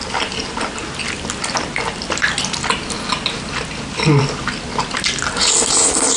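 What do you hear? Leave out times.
Close-miked hand-eating sounds: fingers squishing and scooping rice soaked in gulai curry against a ceramic plate, with wet chewing and small clicks.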